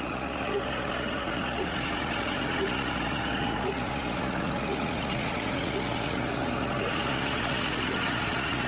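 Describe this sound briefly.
Kubota 45 hp tractor's diesel engine running steadily.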